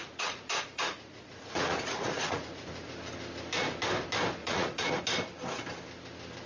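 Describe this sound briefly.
Hand hammer striking a curved steel plate laid over a steel pipe, bending it into the curve of a small bucket.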